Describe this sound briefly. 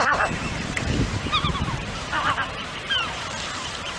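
Seabirds calling at a colony.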